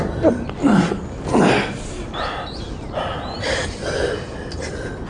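A woman sobbing, with ragged gasping breaths and short broken cries coming every half second to a second.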